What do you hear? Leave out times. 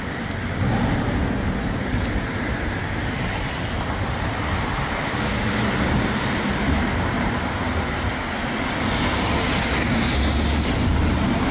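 Road traffic: cars driving by on a city street.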